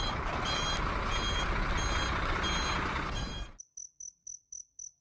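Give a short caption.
Crickets chirping in a fast, pulsing high trill, with fine clicks alongside.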